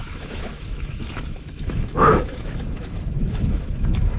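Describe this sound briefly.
Mountain bike rolling down bare rock slabs: tyres rumbling on the rock, with wind on the helmet camera's microphone and scattered clicks and rattles from the bike.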